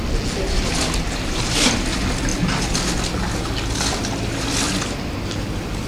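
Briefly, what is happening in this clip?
Water sloshing and splashing in a plastic bucket as clothes are washed by hand, in a run of short irregular splashes over a steady outdoor background rumble.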